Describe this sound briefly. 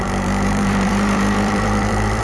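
Motorcycle engine running while riding at road speed, its pitch dipping and rising a few times with throttle and gear changes, over a steady rush of wind and road noise.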